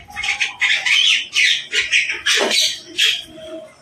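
Small birds chirping: a run of short, high chirps, about two or three a second.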